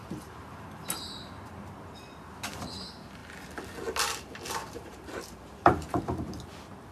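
Scattered light knocks and rustles of a plastic bowl and a small plastic tub being handled, with the loudest knock about six seconds in.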